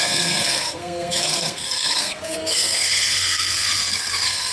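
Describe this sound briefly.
A lathe tool cutting into a large spinning wooden log, making a steady scraping, shaving sound as chips fly off. It breaks off briefly several times when the tool eases off the wood.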